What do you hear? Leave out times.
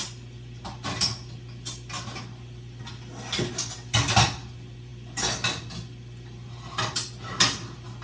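Pots, dishes and cutlery clattering.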